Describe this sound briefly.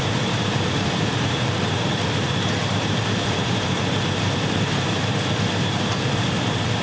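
Steady, loud roar of a glassblowing workshop's gas-fired furnaces and exhaust fans.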